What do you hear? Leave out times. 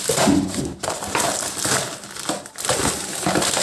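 Plastic-wrapped wafer packets crinkling as they are handled and pulled out of a cardboard carton.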